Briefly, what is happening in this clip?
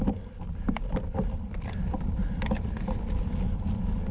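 Wind buffeting the microphone over the rumble of a cyclocross bike riding across rough grass and dirt, with scattered rattles and clicks from the bike over bumps.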